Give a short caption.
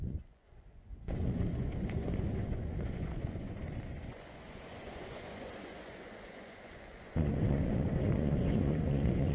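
Wind buffeting and rushing over an action camera's microphone while riding a mountain bike, with the rolling noise of the bike; the noise stops and starts abruptly several times at cuts between clips.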